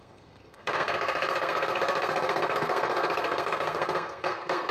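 Southern lion dance percussion (drum, cymbals and gong) starts suddenly about a second in with a fast, loud roll of strokes. Near the end it breaks into a few separate accented strikes before the fast roll resumes.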